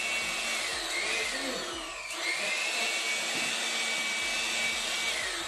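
Handheld corded electric air blower running at full speed, blowing dust off a concrete floor: a steady rush of air over a high motor whine. The whine sags briefly about halfway through, recovers, and drops away near the end.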